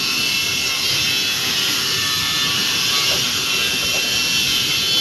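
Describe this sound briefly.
A steady, high-pitched rattling buzz.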